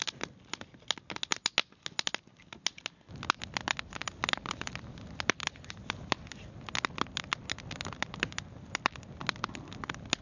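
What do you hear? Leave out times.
Wood campfire crackling, with many sharp pops and snaps.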